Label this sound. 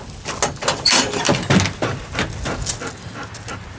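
dog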